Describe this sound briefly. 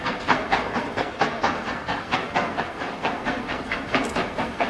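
Passenger coaches behind a steam locomotive clattering over rail joints as the train passes: a steady, rapid clickety-clack of wheels that fades as the train draws away.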